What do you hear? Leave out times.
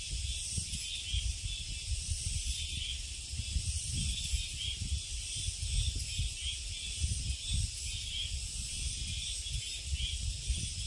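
A dense, steady chorus of summer insects, a high shimmering drone. Underneath it runs a low, uneven rumble.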